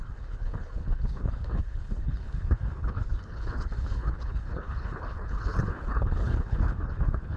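Wind buffeting the microphone in a steady, gusting rumble, over choppy water lapping and splashing against a kayak's hull.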